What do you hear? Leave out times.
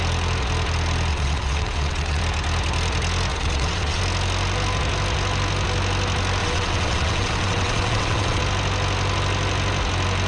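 Ford 8N tractor's four-cylinder flathead gasoline engine idling steadily on its freshly cleaned and rebuilt carburetor.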